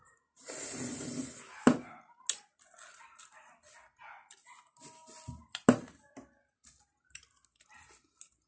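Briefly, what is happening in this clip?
Close-up eating sounds: wet lip smacks and mouth clicks while biting into and sucking a soft snack.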